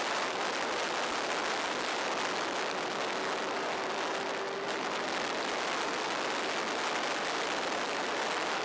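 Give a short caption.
Racing motorcycle engine held at high revs at race speed, heard from an onboard camera with heavy wind rush over the microphone; the sound is loud and steady.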